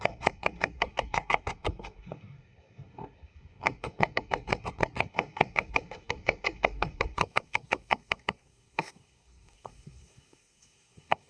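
Kitchen knife chopping garlic cloves on a wooden cutting board: quick, even taps about six a second, in three runs with short pauses between.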